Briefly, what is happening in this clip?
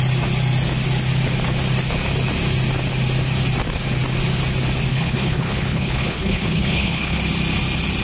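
Motorcycle tricycle's engine running steadily.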